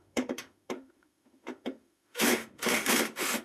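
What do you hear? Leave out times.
Hand-tool and sheet-metal handling noise while screws are worked out of a gas furnace's inducer blower housing: scattered light clicks.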